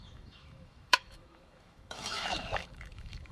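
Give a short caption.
A metal ladle scraping across a plate and a wooden cutting board and knocking against a large cooking pot, in irregular sharp clinks and several longer scrapes as food is pushed into the soup.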